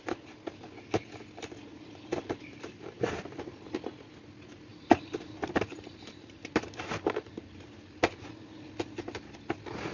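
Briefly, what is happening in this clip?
Hands working the zipper of a soft-shell suitcase: irregular clicks, snaps and scraping as the old zipper tape is pulled and cut loose from the case's edge, over a steady low hum.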